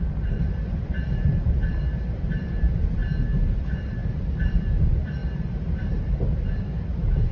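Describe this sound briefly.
A GO Transit passenger coach running at speed, heard from inside: a steady low rumble of wheels on track.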